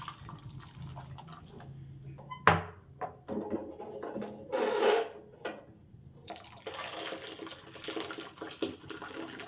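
Thick hot pandan-coconut agar-agar mixture pouring from an aluminium wok into a glass dish, with pan noises and one sharp knock about two and a half seconds in.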